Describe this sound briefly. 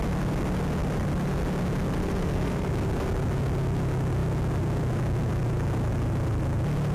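Kawasaki Versys 650's parallel-twin engine running steadily at cruising speed, under heavy wind rush on the handlebar-mounted camera's microphone.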